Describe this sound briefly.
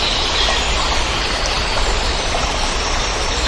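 Birds chirping and singing in scattered runs of high notes, over a steady faint background hiss.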